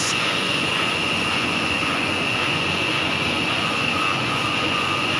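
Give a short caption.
Sheet-fed offset printing press running at speed: a steady mechanical clatter with a fast, even beat and a high whine.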